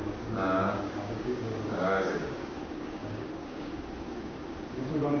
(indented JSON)
{
  "title": "ulrichsberg, autohaus krendel - atmo »schaufensterstück«, peter ablinger: »landschaftsoper ulrichsberg«, V. akt",
  "date": "2009-06-13 15:30:00",
  "latitude": "48.68",
  "longitude": "13.91",
  "altitude": "626",
  "timezone": "Europe/Berlin"
}